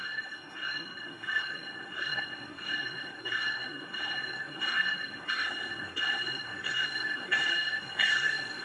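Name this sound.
locomotive bell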